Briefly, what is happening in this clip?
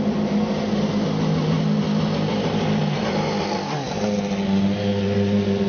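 Racing car engines running, loud and steady.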